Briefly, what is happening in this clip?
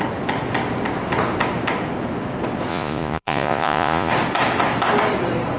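Knife chopping raw potato on a plastic cutting board: a quick, uneven run of knocks.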